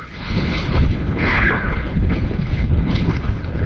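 Wind buffeting the camera microphone over the rumble and rattle of a mountain bike's tyres and frame descending a dirt singletrack at speed, with a brief louder hiss about one and a half seconds in.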